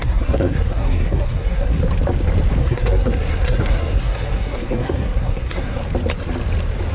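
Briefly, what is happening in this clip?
Wind blasting the microphone over the rush of water along the hull of a Laser 2 sailing dinghy under way.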